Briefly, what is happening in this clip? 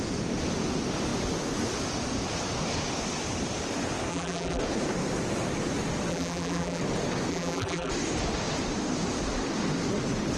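Whitewater rapids rushing and churning close around a kayak running them, loud and steady.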